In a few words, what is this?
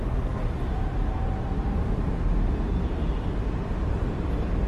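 vehicle noise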